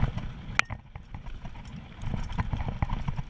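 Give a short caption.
Mountain bike rattling and knocking over a rough gravel trail at speed, tyres crunching on stones, with a low rumble underneath throughout.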